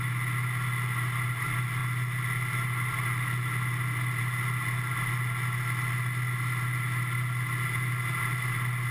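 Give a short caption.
Combine harvester running steadily while harvesting corn: a constant engine and machinery drone with a low hum and a steady high whine.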